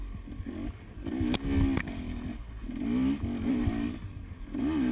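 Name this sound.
dirt bike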